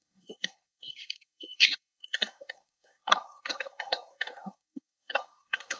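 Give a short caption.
Irregular clicks and scraping from a satellite dish being nudged by hand on its pole mount during alignment.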